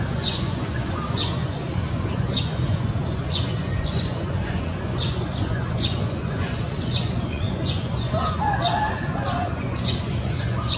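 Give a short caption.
Outdoor bird ambience: many short, high chirps repeating throughout over a steady low rumble.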